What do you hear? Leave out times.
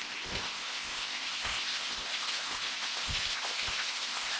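Thin streams of a small waterfall falling off a sandstone rock overhang and splattering on the ground, a steady rain-like hiss that grows gradually louder.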